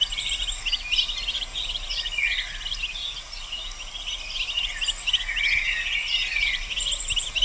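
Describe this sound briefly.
A brood of mallard ducklings peeping: many short high chirps overlapping with no break, with a few very high short notes above them.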